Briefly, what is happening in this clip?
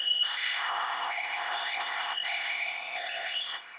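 Ham radio receiver audio from a faulty Pixie 40-meter CW transmitter kit being keyed: loud hiss with several steady whistling tones.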